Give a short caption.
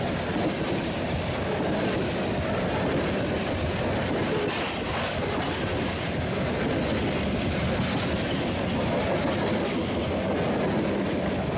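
Freight cars of a passing train rolling by at a steady speed, steel wheels clacking over the rail joints.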